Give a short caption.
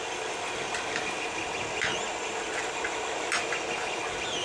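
Plastic cable ties and a 3D-printed PLA filament spool being handled: a handful of sharp plastic clicks and taps, spread out, over a steady background hum.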